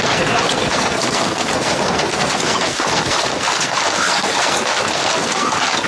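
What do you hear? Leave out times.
Voices of a crowd of runners calling out over the massed clatter of many Camargue horses' hooves on a paved road, with wind on the microphone.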